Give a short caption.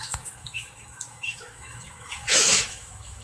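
Small drips and faint scuffles from wet baby raccoons on a tiled floor.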